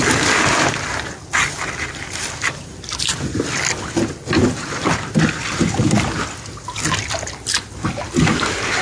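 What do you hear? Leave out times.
Fishing net being hauled and handled aboard a small outrigger boat: irregular knocks and clicks against the hull with water sloshing and dripping.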